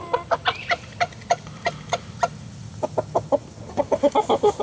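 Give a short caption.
A backyard flock of hens and roosters clucking: low murmured calls and runs of short, quick clucks that come and go.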